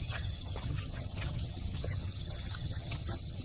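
Insects chirring in a steady, high-pitched, finely pulsing drone, with a short bird chirp right at the start. Faint ticks of footsteps on paving and a low rumble sit underneath.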